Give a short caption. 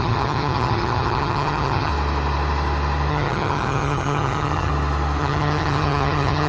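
A John Deere Turbo 6620 combine's turbocharged diesel engine runs steadily as the combine pulls out.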